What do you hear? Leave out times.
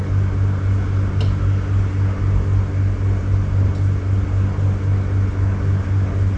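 Steady low electrical hum.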